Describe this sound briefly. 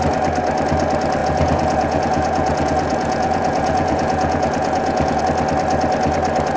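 Domestic sewing machine running steadily at speed during free-motion quilting, the needle stitching rapidly through a quilt sandwich, with a steady whine.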